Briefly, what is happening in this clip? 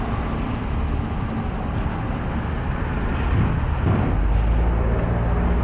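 Street traffic on a wet road, with heavy vehicle engines running.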